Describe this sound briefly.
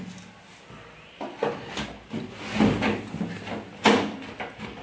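Plastic water purifier cabinet being handled and shifted on a wooden bench: irregular knocks and thumps.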